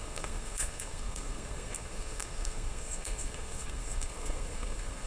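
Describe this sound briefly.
Small screwdriver tightening the screws of a motor driver's screw terminal block to clamp the motor wires: faint, scattered clicks and ticks.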